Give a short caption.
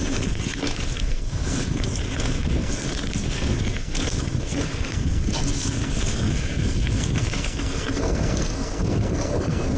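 Wind rushing over an action camera's microphone as a single-speed mountain bike rolls fast over a dirt singletrack, with tyre noise and frequent short knocks and rattles from the bike going over roots and rocks.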